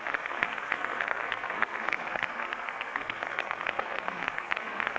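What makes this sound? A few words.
applause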